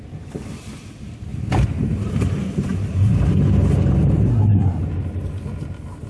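Chevrolet Silverado pickup rolling slowly, heard from inside the cab: a low engine and road rumble with a single sharp knock about a second in, after which the rumble grows louder for a few seconds before easing off.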